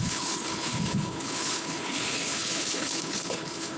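Plastic packaging crinkling and rustling as it is handled, with two soft low thumps near the start and about a second in.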